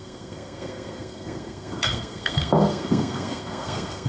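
Kitchenware being handled: faint room noise at first, then from about two seconds in a few sharp clinks and a louder, duller knock, as a glass jam jar and spoon are put down and a ceramic baking dish is handled.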